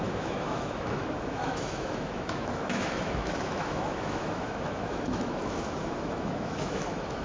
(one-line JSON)
{"title": "catania airport - safety check", "date": "2009-10-27 18:30:00", "description": "catania airport, safety checks at the gate", "latitude": "37.47", "longitude": "15.07", "altitude": "7", "timezone": "Europe/Berlin"}